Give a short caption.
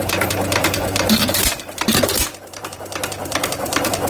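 Associated Chore Boy 2¼ hp hit-and-miss engine running.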